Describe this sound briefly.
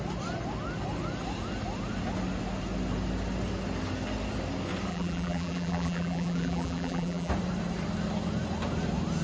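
Heavy truck's diesel engine labouring slowly round a steep hairpin.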